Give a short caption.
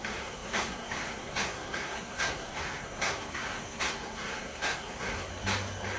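KitchenAid stand mixer running with its sifter-and-scale attachment sifting dry ingredients into the bowl.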